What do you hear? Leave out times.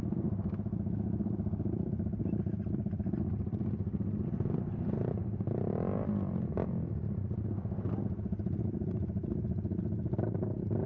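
Motorcycle engine idling steadily close by while vehicles pass on the road.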